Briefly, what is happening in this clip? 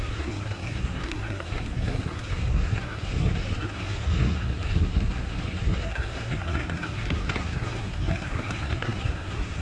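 Wind buffeting the microphone over the rolling noise of a knobby Maxxis Minion DHR II 29x2.6 mountain-bike tyre on gravel, steady and unbroken.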